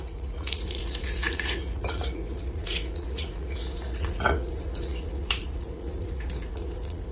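Hands tearing apart a roasted half chicken: faint, irregular crackling of the crisp, charred hoisin-glazed skin and tearing of the meat as it is pulled open.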